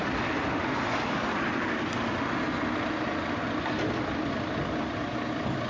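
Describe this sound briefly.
Diesel engines of a Cat 323D tracked excavator and a tipper truck running steadily, with a hiss and several sharp knocks and clatters as the excavator's bucket works soil and stones into the truck.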